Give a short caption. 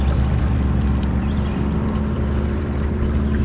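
Boat motor idling, a steady low drone that holds an even pitch.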